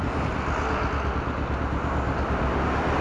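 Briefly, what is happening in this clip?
Motorcycle engine heard from on the bike: idling.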